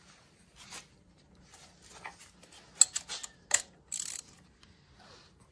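A few sharp metallic clicks and a brief scrape as a spark plug socket and extension are handled and lifted out of the plug well, about two and a half seconds in.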